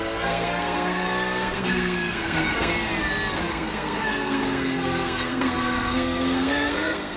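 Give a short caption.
Porsche 991.1 Cup car's 3.8-litre flat-six at racing pace, heard inside the cockpit.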